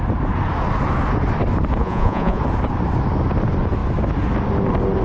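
Wind buffeting the microphone of a camera on a moving bicycle, a steady low rumble, with passing cars on the highway; a car's engine hum comes in near the end as more traffic overtakes.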